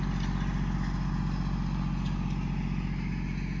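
Kubota L2501 tractor's three-cylinder diesel engine running steadily as it pulls a rake down a gravel driveway.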